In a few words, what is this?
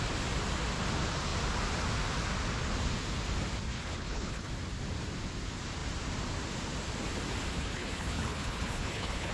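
waterfall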